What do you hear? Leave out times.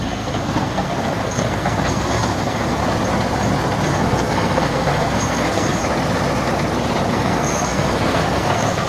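Tractor with a front-mounted wheat reaper running while cutting wheat.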